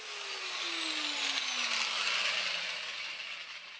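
Angle grinder with a thin cut-off disc winding down after cutting steel, its whine falling steadily in pitch over about three seconds, with a rushing hiss that swells and then fades.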